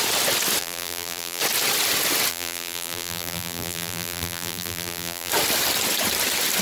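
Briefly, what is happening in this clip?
Steady rain falling, with water dripping off the edge of a hut roof, a constant hiss full of small drop ticks.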